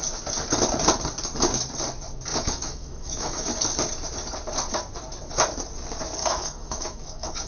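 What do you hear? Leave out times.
A spotted dove flapping its wings and scrabbling inside a bamboo cage as a hand reaches in to catch it.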